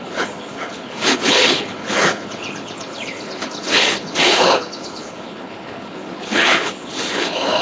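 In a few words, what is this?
breathing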